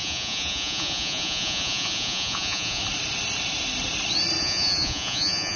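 Toy RC helicopter's small electric motors whirring steadily with the rotor blades spinning. A higher whine rises, holds and falls twice near the end.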